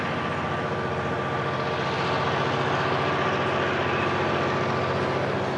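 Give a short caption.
End-cab diesel switcher locomotive running hard under load as it moves a string of rail cars, a steady engine drone with a high whine above it. The wheels and cars roll along the rails with it.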